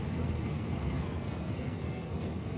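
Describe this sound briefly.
Interior sound of a Volvo B9TL double-decker bus on the move.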